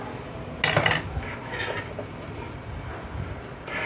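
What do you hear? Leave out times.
Metal clinks and clatter as the screwdriver, screws and the circuit board with its finned aluminium heat sink are handled and set down on the bench, in about four short bursts.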